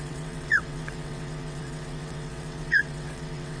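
A bird's short, high, downward-slurred whistled call, given three times, over a steady electrical hum.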